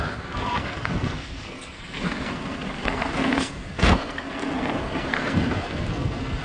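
Yeti 160e electric mountain bike rolling fast down a gravel forest trail: tyre rumble and wind buffeting the microphone, with a sharp knock from the bike over a bump about four seconds in and smaller knocks later.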